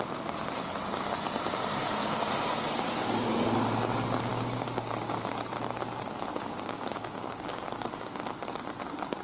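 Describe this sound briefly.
Steady rain falling.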